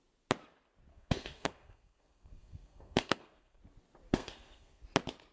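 Consumer fireworks going off: about eight sharp bangs at irregular intervals, some in quick pairs, with crackling hiss between them.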